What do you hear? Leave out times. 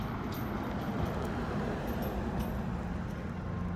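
Automated side-loader garbage truck running, its engine and hydraulics working the arm as it empties a cart.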